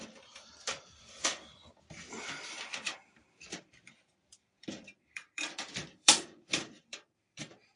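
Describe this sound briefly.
Clamps being handled and fitted onto the frame of a glass terrarium: a string of sharp clicks and knocks.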